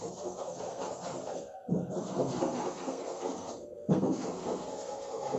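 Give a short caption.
Chalk scratching and tapping faintly on a blackboard as small dots and circles are drawn, in stretches broken by brief pauses.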